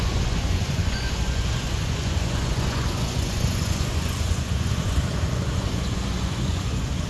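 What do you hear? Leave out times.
Street traffic: motorbikes and cars running along the road, a steady low rumble with no single pass standing out.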